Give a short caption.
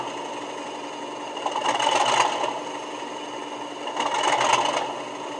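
A Class 37/0 diesel sound file on a LokSound 5 DCC decoder plays through the model locomotive's small speaker, in the optional cold start sequence.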